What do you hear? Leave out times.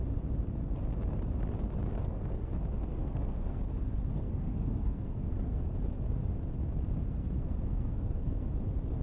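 Heavy wind rush on the microphone of a moving motorcycle, with the bike's engine running steadily underneath.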